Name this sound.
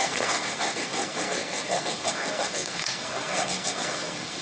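colored pencil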